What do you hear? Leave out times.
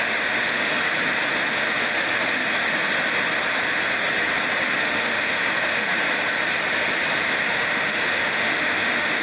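Black Cat Titanium Fountain firework burning.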